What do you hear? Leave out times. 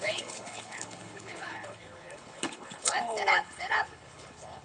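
Hoofbeats of a horse ridden across a sand show-jumping arena, with people talking nearby over them.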